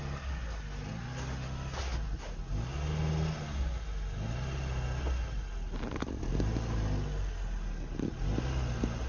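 Lada Niva's engine revving up and down repeatedly as it crawls through a muddy, rocky creek bed, with a few knocks from the vehicle.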